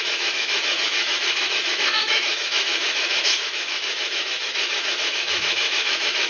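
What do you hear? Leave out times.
Spirit box sweeping through radio stations.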